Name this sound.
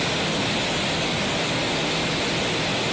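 noise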